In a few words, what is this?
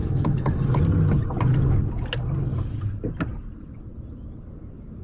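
kayak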